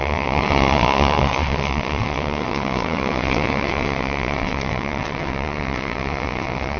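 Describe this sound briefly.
Wind blowing across the microphone: a steady rush of noise with uneven low gusts.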